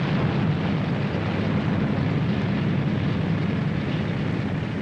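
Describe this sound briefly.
Boeing B-17 Flying Fortress's Wright Cyclone radial engines running steadily on the ground: a loud, even engine drone with a deep hum under it.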